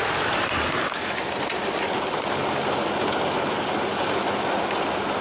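Steady hiss of heavy rain falling on a flooded street, with a few sharp ticks of drops or splashes.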